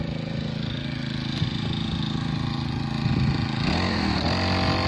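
Small air-cooled four-stroke engine of a Takyo TKGX-35 wheeled push brush cutter running steadily, then growing louder and higher about four seconds in as it is revved.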